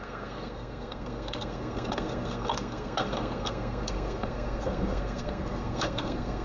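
A marker pressed hard and run around the cut inner rim of a steel pull-top cat food can, flattening the sharp metal lip: a steady scraping rub that grows slowly louder, with a few sharp metallic clicks.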